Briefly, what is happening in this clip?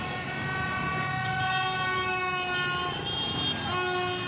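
Horns sounding in long held blasts over the steady running of many motorbike engines.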